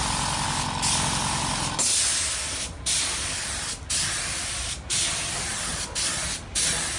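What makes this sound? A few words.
air compressor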